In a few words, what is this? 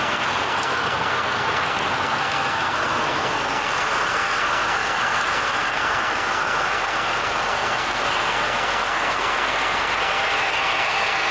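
truck engine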